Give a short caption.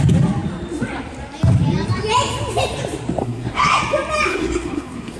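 Indoor soccer ball thudding at irregular intervals as it is kicked and knocked off the arena boards, several times.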